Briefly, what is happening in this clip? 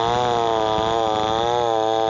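Self-assembled chainsaw running at high revs, ripping lengthwise through a log.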